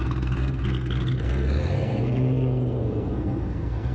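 A car engine idling with a low, steady drone. Its pitch shifts slightly about halfway through.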